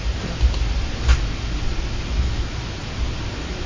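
A few sharp computer mouse clicks, a pair about half a second in and another about a second later, with a few soft low thumps over faint room noise.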